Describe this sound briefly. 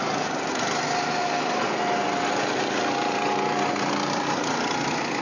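Small go-kart engines running, their drone wavering in pitch as the karts speed up and slow down.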